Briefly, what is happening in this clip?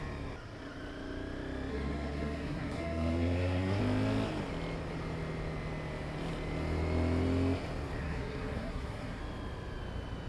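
Sport motorcycle engine running under way, its note rising and falling several times as the throttle opens and closes, with steady wind noise over it.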